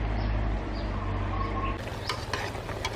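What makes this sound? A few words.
boiling soup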